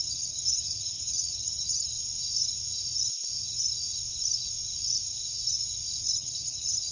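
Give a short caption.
Dense chorus of crickets chirring steadily.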